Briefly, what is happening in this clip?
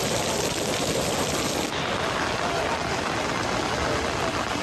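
Heavy rain pouring onto wide stone paving, a steady hiss of falling rain.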